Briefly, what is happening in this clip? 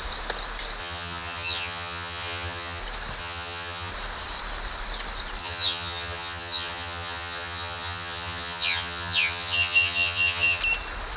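Natural ambience.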